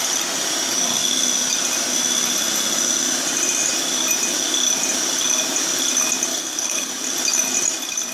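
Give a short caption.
Electric hand mixer running steadily with a high whine, its beaters whisking stiff egg whites and a yolk in a glass bowl.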